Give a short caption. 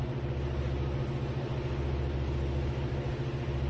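A steady low mechanical hum, even in level, with no sharp sounds over it.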